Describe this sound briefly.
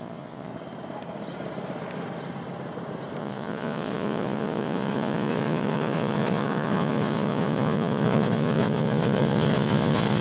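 Class 37 diesel-electric locomotive, with its English Electric V12 engine, passing at speed hauling two Class 379 Electrostar units.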